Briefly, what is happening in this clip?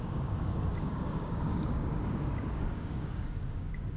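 A car driving slowly, its engine and tyre rumble heard from inside the cabin.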